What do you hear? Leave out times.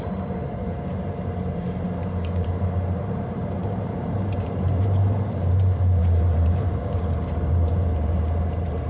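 Light metal clicks now and then from a 4 mm Allen wrench and screws as the screws of a 160 mm brake rotor are threaded into an electric scooter's front hub.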